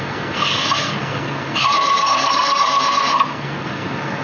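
Ring and pinion gears in a GM 10-bolt 8.5-inch rear axle turning with load held on the ring gear, giving a steady whine in two runs, the second one longer. Under load the gears knock, which the mechanics take as a setup fault to correct by tightening the backlash.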